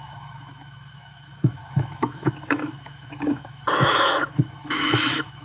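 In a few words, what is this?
barn owl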